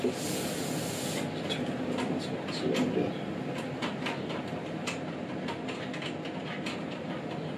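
Handling noise from fitting the Asus VG238 monitor's stand arm into its round base: plastic wrap rustling and sliding, with a run of small clicks and light knocks. A brighter hiss of sliding plastic in the first second and a half.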